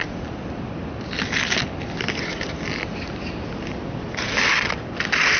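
Dry leaves and twigs crunching and rustling in about five short bursts, as someone pushes through undergrowth and steps on leaf litter. The loudest, longest burst comes near the end.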